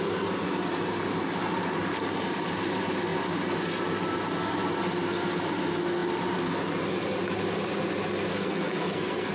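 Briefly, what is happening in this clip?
Litti, stuffed wheat-dough balls, deep-frying in hot oil in a pan: a steady sizzling and bubbling.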